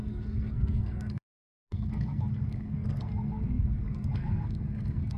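Riverside ambience: a steady low rumble and hum, like a distant motor or wind on the microphone. It cuts out briefly about a second in. After that, faint short chirps come in quick groups of two or three, about once a second.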